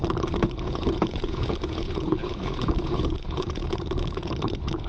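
Off-road 4x4 driving slowly over a rough, potholed dirt track, heard from inside the cab: a steady engine drone with frequent knocks and rattles as the body jolts over the bumps.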